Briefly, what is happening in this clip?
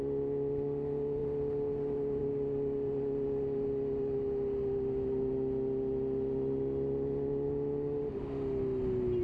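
Kawasaki Ninja H2's supercharged inline-four engine running at steady revs while riding.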